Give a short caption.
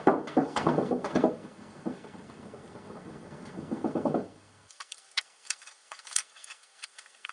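Workshop handling noises.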